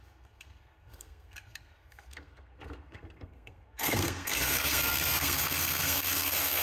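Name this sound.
drill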